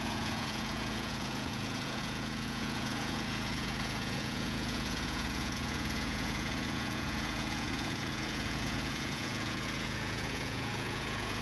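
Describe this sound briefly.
Ryan walk-behind sod cutter's small gasoline engine running steadily.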